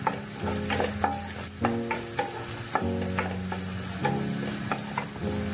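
Chopped onions and green chillies sizzling in hot oil in a nonstick wok while a wooden spatula stirs them. Short taps and scrapes of the spatula against the pan come every fraction of a second over the steady hiss of the frying.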